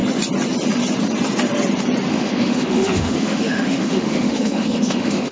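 Steady hum and hiss of an airliner cabin waiting for take-off, with faint murmur of passengers' voices. It cuts off suddenly near the end.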